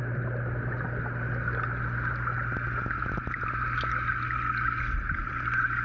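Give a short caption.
Underwater sound of a koi pond: the muffled rush of rising air bubbles with small scattered ticks, over a steady low hum.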